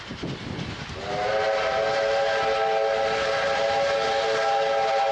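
Victorian Railways R class steam locomotive R707's steam whistle sounding one long, steady blast of several notes at once, starting about a second in. Before it come a few beats of the locomotive's exhaust.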